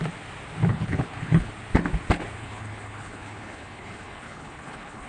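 A quick run of knocks and bumps, the loudest two sharp knocks close together about two seconds in.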